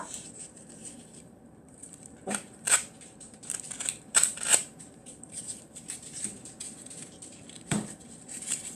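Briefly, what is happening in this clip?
Folding utility knife cutting and scraping corrugated cardboard in short, irregular strokes, with the cardboard pieces handled and a few sharp knocks against the table.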